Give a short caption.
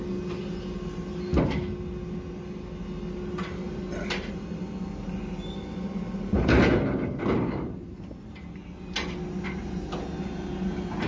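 Ship's crane working a steel clamshell grab bucket in a barge of iron ore: a steady machinery drone with scattered metal clanks and knocks.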